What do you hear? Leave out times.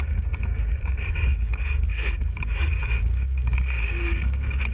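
ATV engine running steadily while the quad is ridden, with wind buffeting the microphone.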